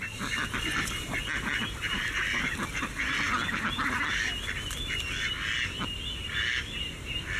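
A large flock of domestic ducks quacking and calling, many short calls overlapping without a break.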